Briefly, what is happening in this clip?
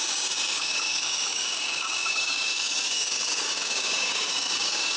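Esky Big Lama electric coaxial RC helicopter in flight: a steady high-pitched motor whine over the whir of its twin rotors, the pitch wavering a little as it manoeuvres.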